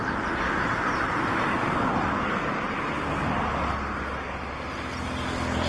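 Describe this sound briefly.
A motor vehicle's engine running steadily under a loud rushing noise.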